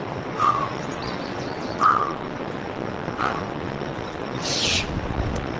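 A rock climber's short effort grunts, three of them, then one sharp hissing exhale about four and a half seconds in, as he pulls through hard moves on the route.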